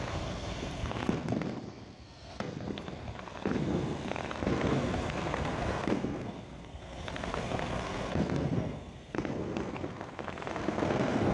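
Aerial fireworks bursting: sharp reports and dense crackling that swell and fade in waves every second or two.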